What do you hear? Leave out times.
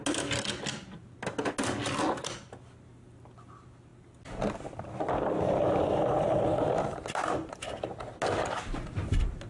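Die-cast toy cars and a plastic carry case being handled: repeated clicks and clacks of metal on plastic, with stretches of small toy wheels rolling across a tabletop.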